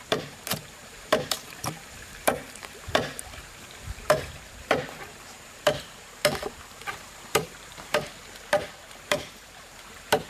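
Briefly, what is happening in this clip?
Small stream running, with a few scattered knocks of wood.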